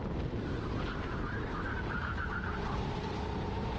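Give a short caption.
Rental kart's single-cylinder engine running at racing speed, its pitch rising and falling with the throttle through the corners, heard from onboard with wind buffeting the microphone.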